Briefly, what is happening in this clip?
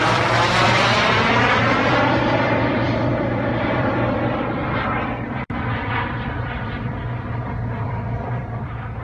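Lockheed F-104 Starfighter's J79 turbojet on a flyby.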